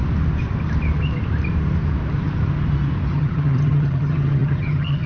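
Steady low rumble of motor traffic, with an engine drone swelling about halfway through. A small bird chirps a few times about a second in and again near the end.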